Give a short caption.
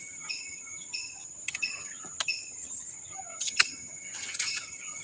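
Machete-style knife scraping and knocking on a kithul palm's flower stalk as its sheaths are pared away, in many sharp clicks.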